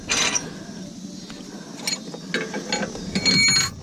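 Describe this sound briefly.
Hitch-mounted dirt bike carrier being worked as the bike is loaded.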